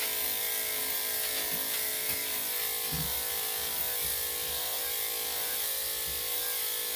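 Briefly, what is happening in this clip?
Electric dog clippers fitted with a #3¾ blade running steadily while shaving a dog's coat: a constant motor hum with blade hiss. There are a few brief low thumps.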